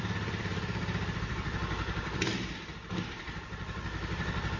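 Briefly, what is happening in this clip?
Suzuki DR650's single-cylinder four-stroke engine idling steadily on its freshly rebuilt carburettor.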